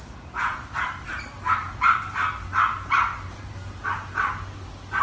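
A dog barking repeatedly in a quick run of short barks, pausing briefly about three seconds in before barking again.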